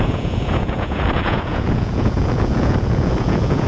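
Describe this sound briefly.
Wind rushing over the camera microphone on a moving Yamaha Fazer motorcycle in the rain, over the steady drone of its four-cylinder engine and the hiss of tyres on a wet road.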